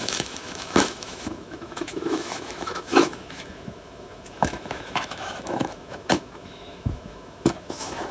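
Cardboard shipping box being opened by hand: packing tape torn and cardboard flaps pulled apart, with scattered sharp clicks and rustles, the loudest about a second in.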